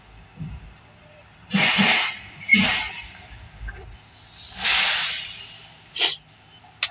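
A man's audible breathing: three noisy breaths about one and a half, two and a half and four and a half seconds in, the last one the longest, followed by two small clicks.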